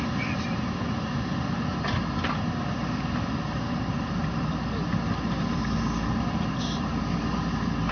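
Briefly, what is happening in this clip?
JCB backhoe loader's diesel engine running steadily under load while its backhoe arm digs into wet earth, with a few faint knocks.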